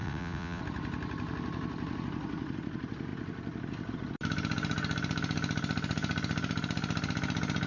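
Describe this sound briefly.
Two-wheel walking tractor's single-cylinder diesel engine running steadily under load, towing a trailer of rice sacks through mud.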